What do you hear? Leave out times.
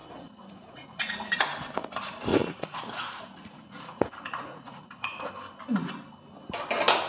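Metal kitchen tap being worked by hand at its wall fitting.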